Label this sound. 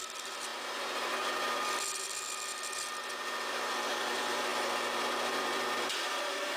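bandsaw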